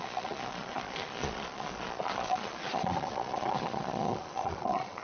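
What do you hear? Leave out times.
Hands working loop-pile Berber carpet edges together over hot-melt seam tape: irregular rustling and scraping of carpet with scattered light knocks.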